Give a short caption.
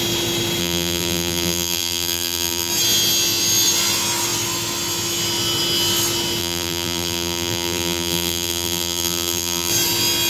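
Sliding-table panel saw running steadily and crosscutting MDF boards.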